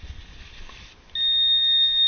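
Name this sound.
pinpointer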